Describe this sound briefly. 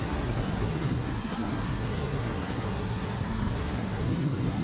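Churning whitewater of a big river rapid, heard from a raft riding through it: a loud, steady rush of water.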